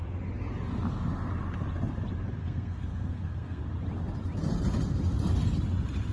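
Wind rumbling on the microphone over road traffic, swelling about four and a half seconds in as a delivery box truck drives past.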